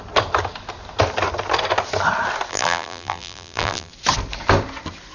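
Sizzix Big Shot die-cutting machine cranked through its last turn, then its plastic cutting-plate sandwich pulled out and set down with a series of sharp clacks and knocks, the loudest about two and a half seconds in.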